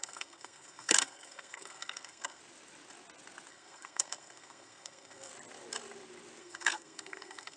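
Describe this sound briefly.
Paintbrush dabbing and scraping zinc-rich primer onto a welded steel car floor pan, with scattered light clicks and taps.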